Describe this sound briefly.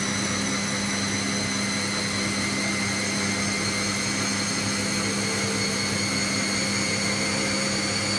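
Siemens Siwamat 6127 front-loading washing machine on its final spin: the motor's whine rises slowly as the drum gathers speed, over a steady hum.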